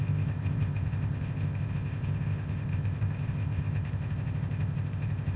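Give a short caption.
Imation SuperDisk LS-120 drive running steadily as it writes to a 720K floppy disk: an even, low hum with no breaks, the slow write still under way.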